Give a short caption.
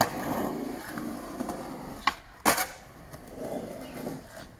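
Skateboard wheels rolling on concrete, broken by sharp clacks of the deck.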